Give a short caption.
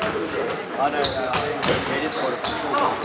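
Table tennis balls clicking off tables and bats at many tables across a busy hall, scattered irregular ticks, over a constant murmur of voices.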